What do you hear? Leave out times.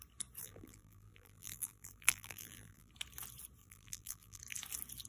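Clear glittery Fairy Putty slime, with hair gel being worked into it, stretched and squished by hand.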